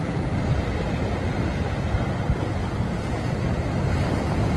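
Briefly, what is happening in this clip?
Heavy ocean surf from a distant hurricane's swell, waves breaking and washing foam over a rocky shore in a steady rush.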